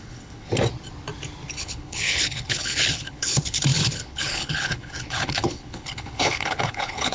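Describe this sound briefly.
Flat metal spoon scraping fresh frost off the inside of a freezer.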